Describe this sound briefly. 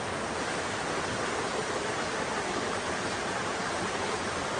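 Small waterfall on a rocky mountain stream, with water pouring over boulder ledges into a shallow pool in a steady, unbroken rush and splash.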